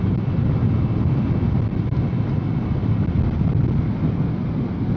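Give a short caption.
Wind buffeting the microphone over the steady running and road noise of a Honda Click scooter under way.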